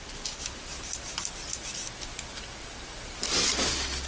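A few faint light metallic ticks, then a brief soft scrape near the end, as a 0.13 mm feeler gauge blade is worked into the gap between cam and valve on a BMW K1600 engine. The blade slides in: the clearance is within tolerance.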